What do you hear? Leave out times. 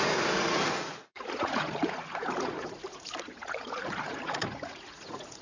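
Water splashing and sloshing as people wade through shallow muddy water.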